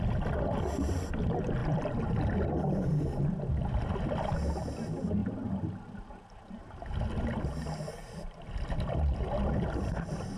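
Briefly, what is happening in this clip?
Diver's exhaled air bubbling out of a surface-supplied full-face mask, heard underwater.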